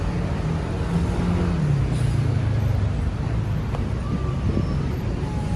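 Heavy city road traffic: engines of passing vehicles running close by in a steady low rumble, one engine's note dropping in pitch about one and a half seconds in.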